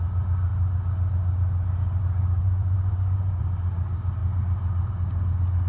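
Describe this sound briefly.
A distant train running along the far shore of the river: a steady low rumble.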